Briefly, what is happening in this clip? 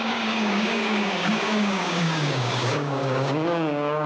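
Rally cars on a tarmac special stage, engines revving hard and dropping again as they change gear and brake for corners, one car after another with abrupt cuts between them.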